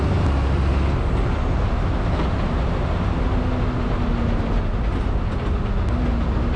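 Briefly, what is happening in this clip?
Inside a moving city bus: steady engine drone and road rumble.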